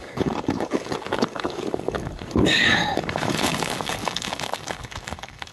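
Loose, broken-up rock crunching and crackling in a dense run of small clicks, with one louder, brief rushing sound about two and a half seconds in.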